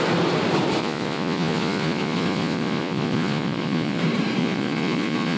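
A steam-hauled train passing close by at a station platform: the tender of DR class 50 locomotive 50 3648-8, then its passenger coaches, wheels running on the rails loud and steady.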